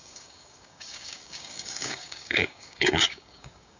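Displaying male western capercaillie calling at close range: a raspy, hissing run of sound, then two loud short calls about half a second apart, the second longer.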